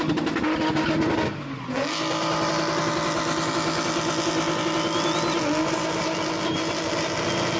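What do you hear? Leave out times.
Toyota Cressida's swapped-in Nissan VQ35DE 3.5-litre V6 held at high revs in a spinning burnout, with the rear tyres spinning and squealing. The revs sag and pick up again several times.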